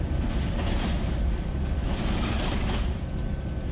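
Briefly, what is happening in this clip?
Scania OmniCity city bus under way, heard from inside the passenger cabin: a steady low drone of engine and running gear.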